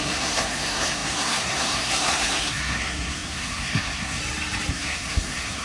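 Self-service car wash equipment running: a steady hiss with a constant hum under it and a few light knocks, easing slightly about two and a half seconds in.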